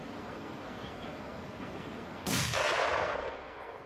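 A single hunting rifle shot fired at a yearling deer, about two and a half seconds in, its report rolling away over a second or so. Before it there is only a steady outdoor hiss.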